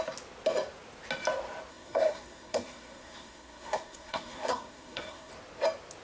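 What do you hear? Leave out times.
Black slotted spoon scraping and knocking against a frying pan tipped over a slow cooker, pushing browned ground beef and onion off the pan.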